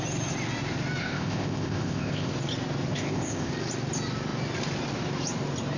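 Steady low outdoor rumble with high, thin chirps repeating every second or so, each one rising and then falling.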